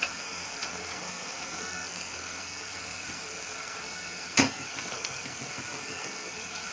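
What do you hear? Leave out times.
Knife chopping peeled potatoes into slices and chips on a wooden cutting board.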